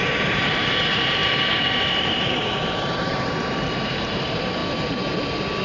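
Steady background din of a busy exhibition hall, with a constant high-pitched whine running through it.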